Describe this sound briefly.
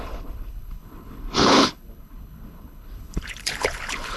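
Water splashing in several short bursts as a small bass is landed and handled.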